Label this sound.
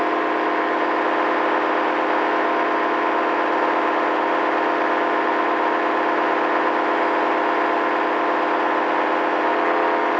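paramotor engine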